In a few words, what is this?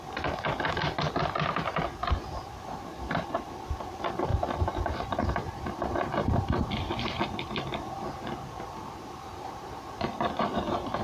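toy figure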